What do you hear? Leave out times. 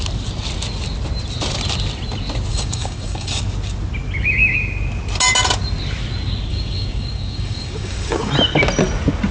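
Birds chirping over a low steady rumble.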